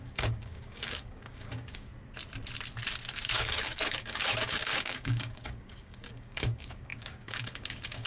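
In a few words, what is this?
card packs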